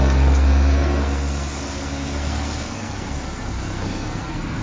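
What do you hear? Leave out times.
Diesel engines of a skid-steer loader and a small dump truck running.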